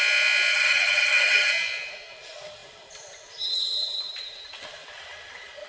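Gym scoreboard buzzer sounding one loud, steady blast of about two seconds. A shorter, fainter high tone follows about three and a half seconds in.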